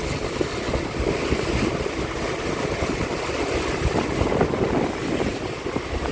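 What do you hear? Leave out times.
Wind buffeting the microphone of a moving motor scooter, a steady rushing rumble mixed with road noise.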